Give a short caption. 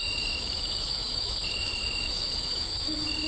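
Nature ambience of crickets chirping steadily.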